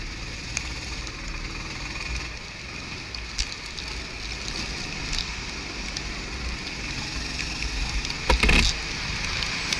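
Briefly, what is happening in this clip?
Go-kart engine heard from the kart's onboard camera while lapping a wet track, rising and falling with speed under heavy wind and water-spray noise.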